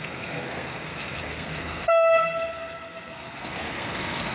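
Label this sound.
freight train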